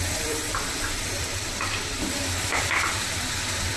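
Butter sizzling as it melts on a hot tawa (flat griddle), with a few light clicks about three seconds in.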